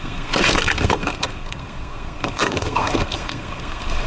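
Aluminium foil packet crinkling as it is handled, a handful of short crinkles and light clicks spread through the few seconds.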